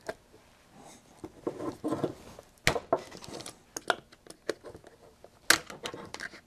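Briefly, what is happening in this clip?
Glued-on white plastic feed-horn cover of a satellite LNB being gripped with small Knipex Cobra pliers and twisted and pried off, giving irregular sharp plastic cracks and clicks with scraping and creaking between them.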